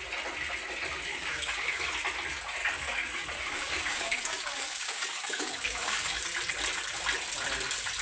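A thin stream of water pouring from a bamboo spout and splashing into a shallow rock pool: a steady splashing trickle that grows a little louder about three seconds in.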